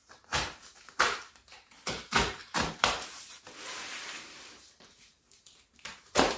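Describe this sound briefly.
A cardboard shipping box being opened and handled: rustling and scraping of cardboard and packing, with a handful of sharp knocks and bumps scattered through.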